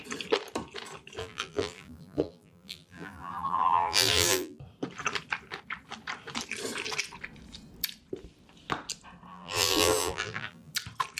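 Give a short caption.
Close-miked mukbang eating: wet, clicky chewing of noodles and seafood in a spicy broth.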